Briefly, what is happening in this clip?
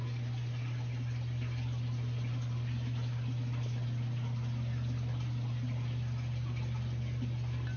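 Aquarium water system running: a steady low hum with water trickling and splashing into the tank.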